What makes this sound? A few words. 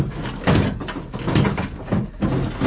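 scrap metal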